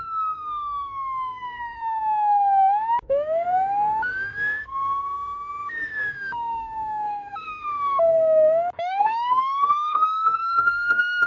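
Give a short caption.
Modern fire truck siren played in edited variations.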